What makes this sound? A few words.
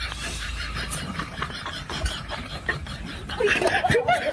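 laughter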